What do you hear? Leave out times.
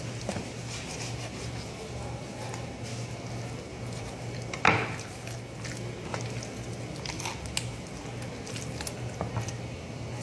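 A knife and hands working a raw whole chicken on a cutting board while deboning it: scattered soft clicks, scrapes and wet handling noises.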